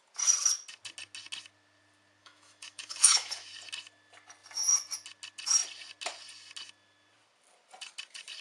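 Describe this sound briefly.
Small laser-cut plywood boxes being handled: lids and drawers opened and closed, wood sliding and rubbing on wood, with many light clicks and taps.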